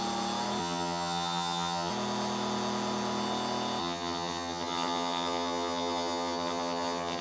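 Engine of a 1/3-scale Tiger Moth model biplane running hard on the ground, driving its propeller at a steady high pitch. Near the end it is throttled back, and the sound drops sharply to a low idle.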